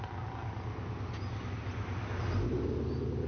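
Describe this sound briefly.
Cars pulling away one after another, starting with a Nissan S13 Silvia. Their engines rev and rise in pitch through the gears.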